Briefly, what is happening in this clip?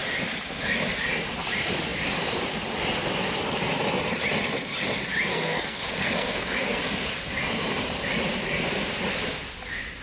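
Xray 808e 1/8-scale electric buggy's brushless motor on a 5S LiPo, whining and rising and falling in pitch as the throttle is worked. Drivetrain noise and tyres scrabbling on loose dirt run under it.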